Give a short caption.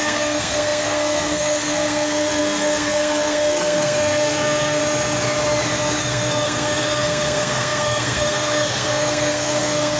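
A machine running steadily with a loud whir and a held whine.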